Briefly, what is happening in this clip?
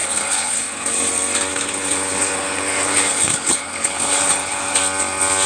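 Stihl 3001 two-stroke backpack brush cutter running at high revs, its large metal blade cutting through tall grass. The engine note dips briefly now and then as the blade bites into the growth, with occasional sharp clicks.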